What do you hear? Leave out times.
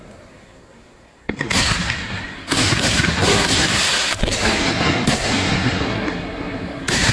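Aerial firework shells bursting overhead.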